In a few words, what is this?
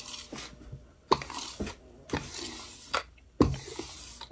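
lint roller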